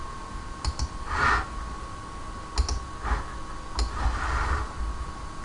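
A few faint computer mouse clicks, some in quick pairs like a button pressed and released, over a faint steady high hum.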